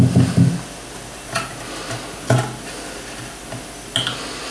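Handling of a wooden drawer and its small nail stopper: a short cluster of low knocks at the start, then three single sharp clicks spread over the next few seconds, as the stopper is set back in place to lock the hidden compartment's lid.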